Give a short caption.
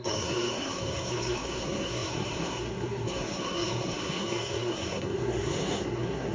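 Wood lathe and drill press working the wooden barrel of a duck call.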